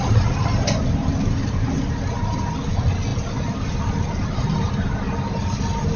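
Steady low engine drone and road noise heard inside a vehicle's cab while driving on a wet highway, with a single sharp click about half a second in.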